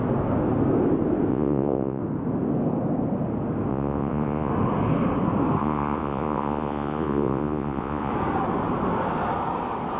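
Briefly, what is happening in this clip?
Loud, continuous jet noise from navy jet aircraft, swelling and easing slightly but never letting up.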